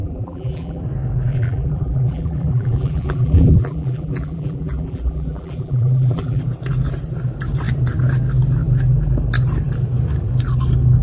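Freezer frost being bitten and chewed, with scattered crisp crunches and one loud thump about three and a half seconds in, over a steady low hum.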